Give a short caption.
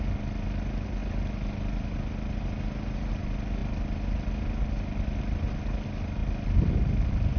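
A boat's engine running steadily at low speed, a constant low hum.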